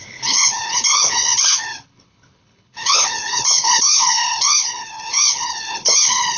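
Squeaky plush toy being chewed by an Australian Shepherd puppy: quick runs of high squeaks, one lasting about two and a half seconds, then after a pause of about a second another run of several seconds.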